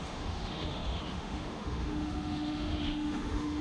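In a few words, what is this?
bird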